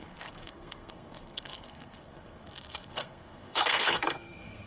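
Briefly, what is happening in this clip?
A metal utensil clinking and scraping against a ceramic bowl of food in scattered clicks.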